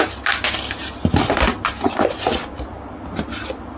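Light clicks and faint rustles of small objects being handled, clustered in the first two and a half seconds: the SIM-ejector pin being picked up.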